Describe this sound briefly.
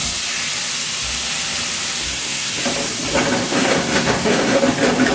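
Red wine poured into a hot stainless steel sauté pan, hissing and sizzling in a burst of steam as it deglazes the pan; the hiss starts suddenly and holds steady.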